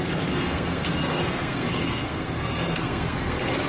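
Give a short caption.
Heavy truck's diesel engine running, heard from inside the cab.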